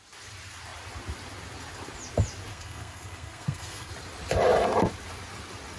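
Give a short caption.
Hands pressing a sheet of raw dough onto the rim of a clay pot: a few soft taps.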